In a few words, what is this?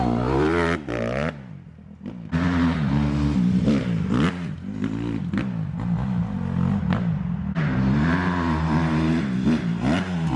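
dirt bike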